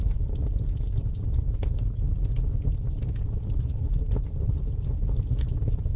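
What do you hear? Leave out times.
A steady low rumble with scattered crackles and clicks.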